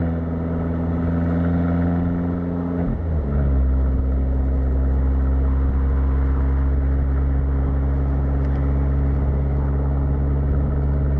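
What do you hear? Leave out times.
Fiat Abarth 595's 1.4-litre turbocharged four-cylinder engine and exhaust at motorway speed, heard from beside the rear number plate.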